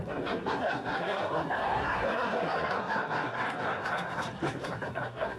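Audience laughing at a punchline: a sustained crowd laugh lasting about six seconds that dies down near the end.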